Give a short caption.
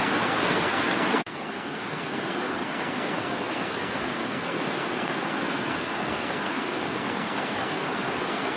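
A rocky mountain stream running.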